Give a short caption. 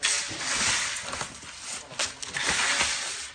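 Flattened cardboard sheets scraping and rubbing against each other and the box walls as they are pushed down into a large cardboard box, in a run of irregular scrapes.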